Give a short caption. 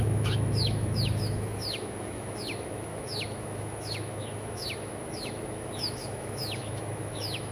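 House sparrows chirping.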